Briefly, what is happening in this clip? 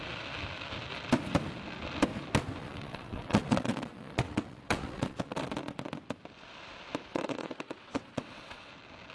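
Aerial fireworks display: shells bursting in quick succession, sharp bangs over a steady haze of noise.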